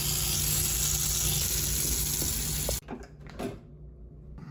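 Water pouring from a tap into a plastic bucket: a steady rushing splash that stops abruptly about three seconds in. A few faint small knocks follow.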